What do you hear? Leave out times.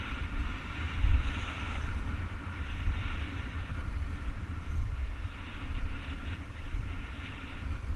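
Skate wheels rolling over street asphalt: a steady low rumble with a fluctuating hiss, and wind buffeting the microphone.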